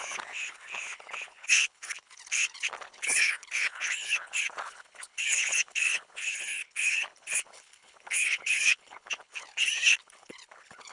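Repeated short, high-pitched animal cries, about a dozen, each rising and falling in pitch, which stop shortly before the end.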